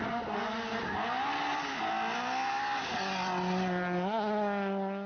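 Citroën C2 rally car's engine revving hard as it accelerates through a tyre chicane and passes close by. The pitch rises and dips with gear changes, holds a steady note, and falls away as the car pulls off near the end.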